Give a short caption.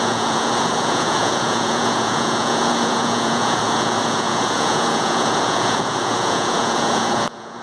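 Electric commuter train running along a station platform: a steady rush of wheel and running noise with a faint low hum.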